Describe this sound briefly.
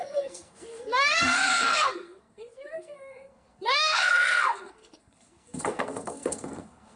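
Children squealing and shrieking in rough play.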